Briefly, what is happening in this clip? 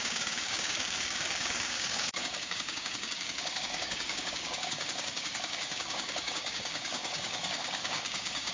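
Cotswold Heritage Perseus model steam engine, a small single-cylinder horizontal engine, running fast on steam: a rapid, even patter of exhaust beats over a steady hiss.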